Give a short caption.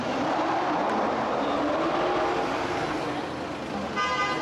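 Supercar engines revving in slow city traffic, the engine pitch rising and falling several times over a steady wash of traffic noise.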